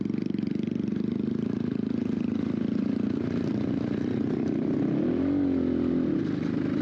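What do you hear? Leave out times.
Dirt bike engine running at low speed on a rough trail, its note rising and falling with the throttle.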